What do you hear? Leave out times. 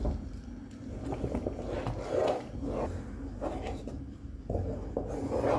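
Wooden spatula stirring thick, simmering dal makhani (whole urad dal and beans) in a metal pot, in irregular strokes with a few sharp knocks.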